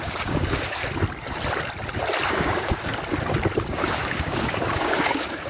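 Sea water splashing and sloshing around a person wading waist-deep, with wind rumbling on the microphone.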